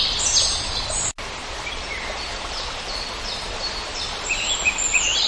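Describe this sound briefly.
Small birds chirping in short, scattered high calls over a steady outdoor hiss.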